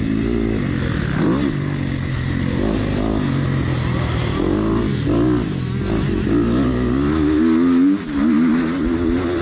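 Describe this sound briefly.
Motocross bike engine at full race pace, revving up through the gears and falling off again over and over as the rider accelerates and rolls off the throttle.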